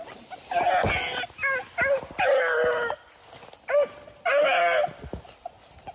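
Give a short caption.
Beagle baying on a rabbit it has just jumped.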